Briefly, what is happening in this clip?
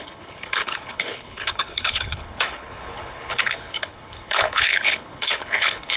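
People eating seafood hotpot: chewing and mouth sounds mixed with sharp clicks and crackles of chopsticks and shells.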